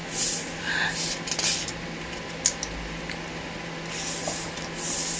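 Thick paper pages of a paperback book being turned by hand: a few soft paper swishes and rustles, with a couple of faint ticks.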